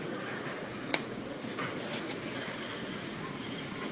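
A white wristband being slid off a wrist: faint handling rustle, with one sharp click about a second in and a few lighter clicks and crinkles around two seconds in.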